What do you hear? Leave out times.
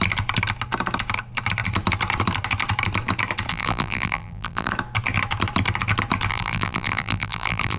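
Typing on an Alps64 custom mechanical keyboard with modded Alps White switches and Apple Extended Keyboard II (AEKII) keycaps: a dense run of key clacks, broken by a few brief pauses.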